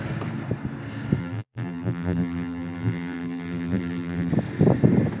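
Wind noise on a phone microphone over a steady low engine-like hum, with scattered light knocks and thumps that cluster about four and a half seconds in.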